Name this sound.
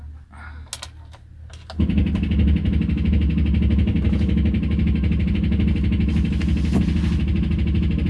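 car engine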